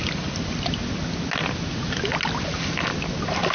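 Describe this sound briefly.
Gloved hands sloshing and splashing in shallow muddy water, groping for snails.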